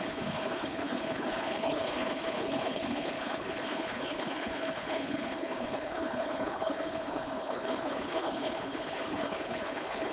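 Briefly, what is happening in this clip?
Helicopter cabin noise in cruise flight: a steady, loud rushing noise from the rotors and turbine, with several high steady whining tones over it.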